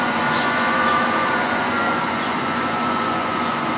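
Steady fan noise with a faint, slightly wavering high whine.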